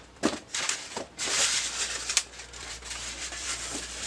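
Cardboard box and styrofoam packing being handled and slid away: rustling and scraping with a few sharp knocks, the longest rustle about one and a half seconds in.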